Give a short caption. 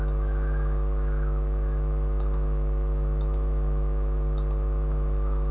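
Steady low electrical hum on the recording.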